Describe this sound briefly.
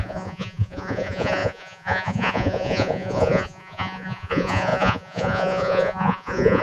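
Two dogs, one a Kangal shepherd dog, growling almost without a break as they wrestle, the growls coming in rough stretches with short pauses between them.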